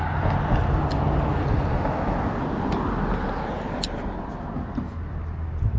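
Road traffic passing: a steady rush of cars that swells about half a second in, with a few faint clicks. Near the end wind buffets the microphone with a low, uneven rumble.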